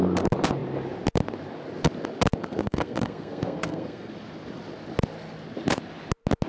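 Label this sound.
boat engine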